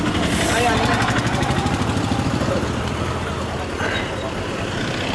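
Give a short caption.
Busy town-street traffic: a motor vehicle engine running close by with a fast, even rattle, over a steady hum of traffic and scattered voices of passersby.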